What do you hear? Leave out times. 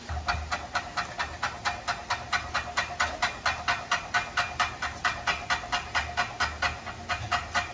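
Chef's knife slicing rolled-up basil leaves into fine strips on a wooden cutting board.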